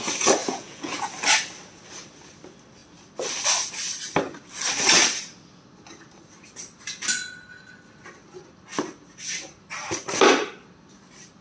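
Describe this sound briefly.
Plastic wrap rustling, and foam packing and treadmill parts being handled in a cardboard shipping box: irregular rustles and knocks, with a few brief squeaks.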